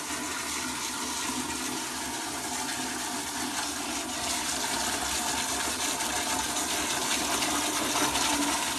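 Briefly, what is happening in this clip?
Toilet flushing, the water rushing loudly and steadily as the bowl empties and the tank refills.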